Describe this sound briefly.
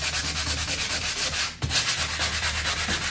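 Sandpaper rubbed by hand over a wooden kitchen cabinet front in fast, even back-and-forth strokes, with two short breaks: the surface being sanded smooth to prepare it for filler and paint.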